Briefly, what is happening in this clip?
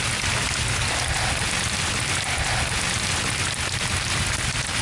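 Water from a garden hose spray nozzle sprayed high into the air and falling as a simulated rain shower: a steady pattering of drops.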